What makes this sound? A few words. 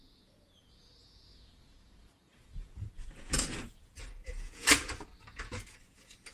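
toy cash register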